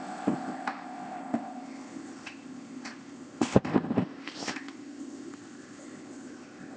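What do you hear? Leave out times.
Automatic car wash heard from inside the car: water spray hitting the body and glass over a steady machine hum, with scattered sharp knocks.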